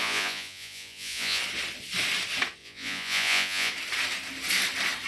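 Dry straw crackling and rustling as it is pressed and shaped by hand into a nest in a plastic crate, in irregular patches.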